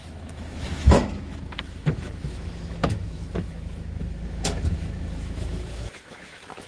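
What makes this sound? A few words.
truck engine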